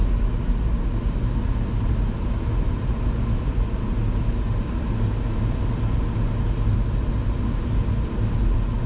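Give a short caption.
Car driving on the highway, heard from inside the cabin: a steady low rumble of road and engine noise that holds even throughout.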